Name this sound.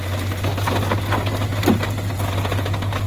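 timber truck crane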